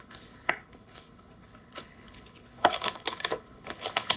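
Glossy paper junk-mail flyer being folded and handled: a single click a little under a second in, then a run of quick paper rustles and crinkles from about three seconds in.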